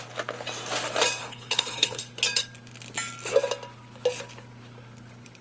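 A stainless steel camp cup clinking and knocking, with rustling, as gear is pulled out of a backpack pouch; the handling noises come thick for about four seconds, then die down, over a low steady hum.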